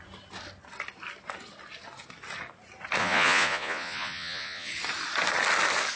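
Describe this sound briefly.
Pump-up hand pressure sprayer hissing in short bursts as it mists fungicide solution onto a rubber tree's tapping panel.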